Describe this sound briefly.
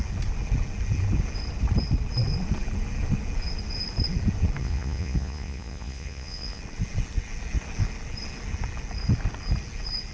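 Mountain bike rolling fast over a dirt singletrack: a dense low rumble of tyres and frame with many small knocks and rattles over bumps and roots.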